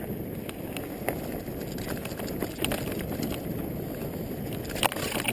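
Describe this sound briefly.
Wind rumbling on the microphone and knobby tyres rolling over a dirt forest trail during a fast mountain-bike descent, with occasional sharp knocks and rattles from the Specialized Stumpjumper as it hits bumps.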